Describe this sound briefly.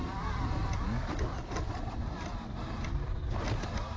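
Surron Storm Bee electric dirt bike's motor whining, its pitch rising and falling with the throttle, under heavy wind rumble on the microphone. Scattered knocks and rattles come from the bike running over bumpy grass.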